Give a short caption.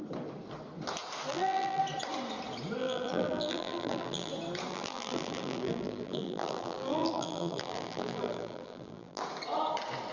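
Pelota ball struck bare-handed and smacking off the walls and floor of an indoor trinquet court during a rally.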